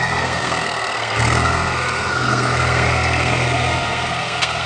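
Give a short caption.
Swaraj 834 XM tractor's three-cylinder diesel engine running under load as it pulls a fully loaded trolley in deep sand, the revs rising and falling several times.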